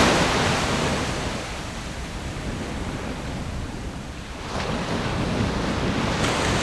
塘後沙灘, Beigan Township - Sound of the waves
Sound wave, In the beach
Zoom H6 +Rode NT4
馬祖列島 (Lienchiang), 福建省, Mainland - Taiwan Border, 15 October